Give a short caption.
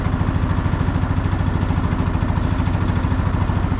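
Small boat's engine running steadily, an even low hum and fast regular chug at an unchanging pitch while the boat is under way.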